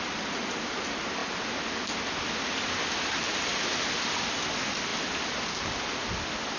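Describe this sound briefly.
Steady rain falling on wet pavement and parked cars, with scattered sharp drip ticks.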